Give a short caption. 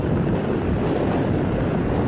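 Boeing 777-300ER's GE90-115B turbofan engines at takeoff thrust as the jet climbs out, a steady deep roar of jet noise mixed with wind buffeting on the microphone.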